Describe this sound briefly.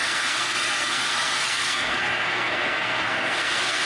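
Automatic stone profiling machine with twin diamond circular saw blades cutting wet stone slabs: a steady, loud grinding hiss with a high whine from the blades.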